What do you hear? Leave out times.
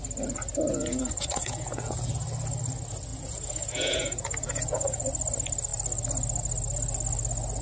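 Field insects trilling steadily in one unbroken high-pitched chorus, with a low steady rumble beneath.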